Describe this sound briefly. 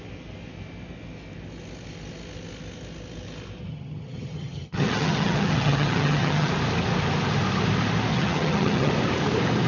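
Steady background ambience.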